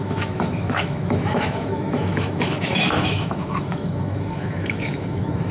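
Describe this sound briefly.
Metal spoon scraping and clicking against a plastic bowl while stirring dry spice powders with water into a paste. The scrapes and clicks come irregularly.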